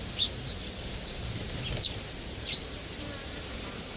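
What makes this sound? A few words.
flying insect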